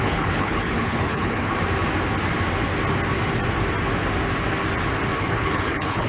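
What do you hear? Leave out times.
Steady machinery hum and rushing noise, with a low rumble and two steady tones, one a faint whine, in an aquarium hall. A few faint light clicks sound here and there.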